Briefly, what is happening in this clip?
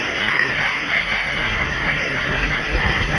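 Wind buffeting an outdoor camera microphone over a steady hiss.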